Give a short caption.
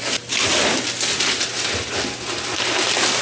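Plastic bubble wrap crinkling and crackling as it is handled and pulled off a boxed computer, with a few sharper cracks and brief pauses.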